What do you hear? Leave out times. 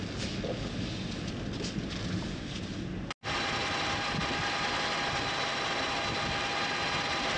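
Thor Gemini motorhome's engine and road noise heard from the cab as it rolls slowly into a campsite. After a sudden break comes a steady mechanical hum with several faint high whining tones.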